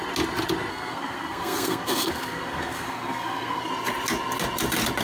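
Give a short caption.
Plastic food-dehydrator trays being stacked and the lid set on, a run of light plastic clicks and knocks.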